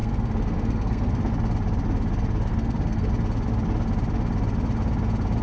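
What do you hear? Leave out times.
Universal U650 tractor's four-cylinder diesel engine idling steadily, heard from inside the cab.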